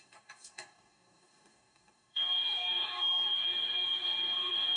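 End-of-match buzzer from the FTC field scoring system: a loud, steady, harsh tone that starts about two seconds in and holds for about three seconds, marking the end of the two-minute driver-controlled period. A few faint clicks come before it.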